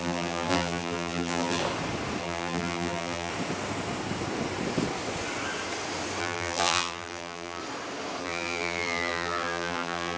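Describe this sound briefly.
Station platform noise beside a stopped Taipei Metro C381 train.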